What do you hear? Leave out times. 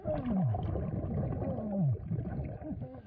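Scuba regulator breathing heard underwater: low bubbly rumbling from exhalations.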